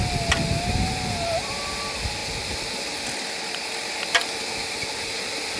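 A large honey bee swarm buzzing steadily as it moves into the hive boxes, with a couple of faint clicks.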